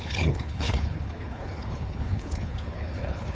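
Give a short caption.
Thin wire being wound around a split log, with faint scrapes and a few small clicks as it is pulled against the wood, over a steady low background rumble.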